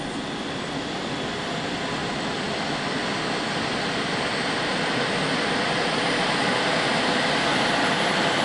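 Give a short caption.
ADAC air rescue helicopter starting up on the pad: its turbine engines spool up with a high whine that rises in pitch while the main rotor comes up to speed.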